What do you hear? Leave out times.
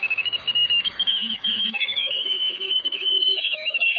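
Amateur radio signals on the 160-metre band heard through a shortwave receiver (WebSDR): several overlapping beeping tones that hop in pitch and compete over a hiss of static.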